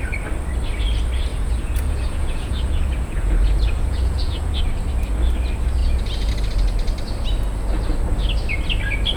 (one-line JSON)
{"title": "慈能宮, 花蓮縣順安村 - Temple Square", "date": "2014-08-27 15:02:00", "description": "Birdsong, in the Temple Square, The weather is very hot\nBinaural recordings", "latitude": "24.10", "longitude": "121.62", "altitude": "15", "timezone": "Asia/Taipei"}